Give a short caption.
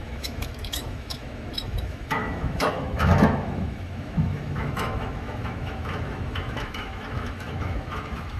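Chrome faucet parts being handled and fitted together as the swing spout is pushed into the wall-mount faucet body.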